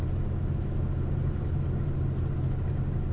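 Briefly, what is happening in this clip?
Heavy rigid truck's diesel engine and drivetrain running steadily while driving, a loud, even low drone.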